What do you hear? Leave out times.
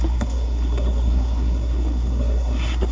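Steady low hum of a refrigerator's sealed compressor, with a few light scattered clicks from hands handling the piercing valve clamped on the copper suction line.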